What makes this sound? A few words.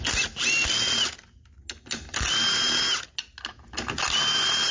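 power tool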